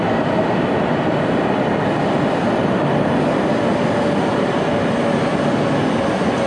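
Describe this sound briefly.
JR East E5 series Shinkansen train pulling slowly into the platform: a steady, loud rush of running noise, with a couple of faint tones slowly falling in pitch as it slows.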